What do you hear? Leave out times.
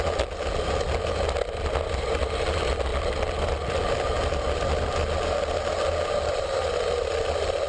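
Loud, steady wind rush buffeting the microphone of a camera carried on a fast downhill road-bike ride, with a deep rumble and a constant hiss of road noise.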